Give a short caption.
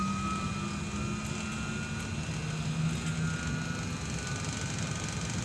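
Solaris Trolino 12 trolleybus's electric traction drive whining as it pulls away.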